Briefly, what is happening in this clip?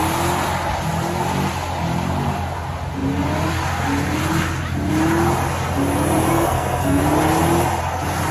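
Pickup truck doing donuts.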